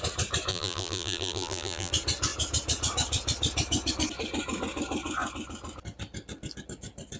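Harley-Davidson Shovelhead V-twin of a 1981 FXWG Wide Glide idling with a steady pulsing beat, running well after its transmission and electrical repairs.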